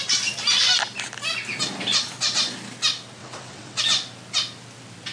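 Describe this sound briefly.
Toy poodle's high-pitched squeaky play vocalizations while wrestling.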